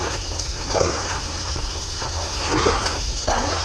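Legs wading through swamp stream water, sloshing and swishing with each stride.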